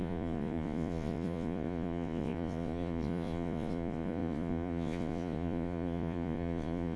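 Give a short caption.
Steady noise of a car running, heard inside the cabin, with faint clicks of people chewing a sticky, chewy rice-cake treat over it.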